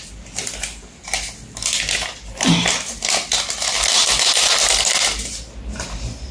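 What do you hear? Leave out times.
Wire whisk beating batter in a plastic mixing bowl.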